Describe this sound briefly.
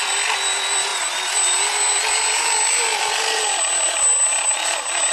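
Small electric motors and gearboxes of a homemade RC 6x6 truck whining as it drives loaded with sacks over dirt, the pitch wavering up and down with the load. A thin steady high whistle sits above it.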